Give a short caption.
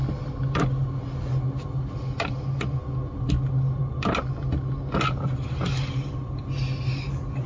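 Scattered light clicks and knocks of a plastic fibre splice box and a marking tool being handled against a wall while its screw holes are marked, over a steady low hum.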